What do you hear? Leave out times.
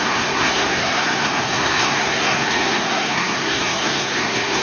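Container flat wagons of a long freight train rolling steadily past at close range: steel wheels running on the rails with continuous rattle and clatter.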